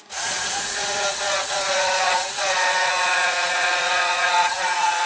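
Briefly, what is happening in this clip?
Makita electric jigsaw cutting wood, its motor whine dipping in pitch again and again as the blade bites.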